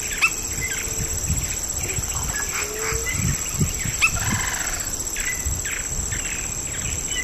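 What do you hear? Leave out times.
Savanna ambience: a steady high-pitched insect drone with scattered short, sharp bird calls.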